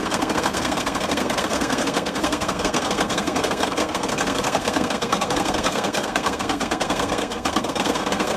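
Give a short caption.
Type 69-II tank's 38.8-litre V12 diesel engine running with a loud, steady, rapid clatter, its fuel-injection pump timing just moved by one tooth.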